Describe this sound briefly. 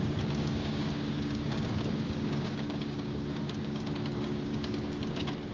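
A small boat's motor running steadily under way, with wind buffeting the microphone and water rushing and splashing along the hull.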